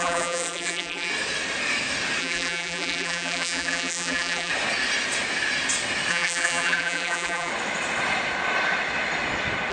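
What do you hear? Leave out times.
Passenger train running through the station on the rails, with a high whine that slowly falls in pitch.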